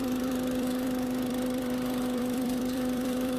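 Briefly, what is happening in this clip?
Billy Goat KV601SP walk-behind leaf vacuum running steadily under load as it is pushed over cut dry grass, vacuuming it up.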